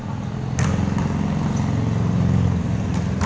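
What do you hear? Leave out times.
A steady low droning hum with a few sharp knocks of a basketball bouncing on the concrete court.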